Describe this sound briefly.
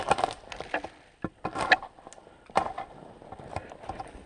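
Footsteps crunching through snow in a larch thicket, with dry twigs and branches snapping and brushing against the body. The crunches and cracks come irregularly.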